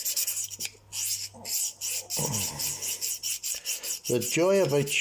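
Small pocketknife blade stroked by hand along a DMT diamond sharpening plate: a run of dry, rasping strokes as the blunted edge is ground back toward its apex.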